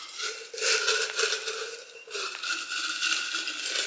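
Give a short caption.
Folded paper slips being shaken in a copper-coloured glass jar: a quick, busy rattling with faint ringing from the jar, easing off briefly a couple of times.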